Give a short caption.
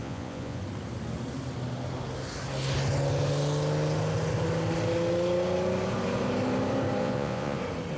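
Sports cars driving past one after another, among them a Lamborghini Gallardo and a classic air-cooled Porsche 911, their engines revving and accelerating with pitch rising and falling.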